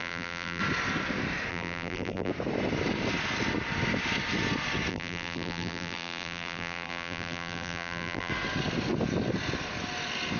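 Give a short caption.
Boeing 737-300's CFM56 turbofan engines running at low taxi thrust: a steady jet whine made of several tones that slowly fall in pitch, over a rushing hiss, with uneven low rumbling now and then.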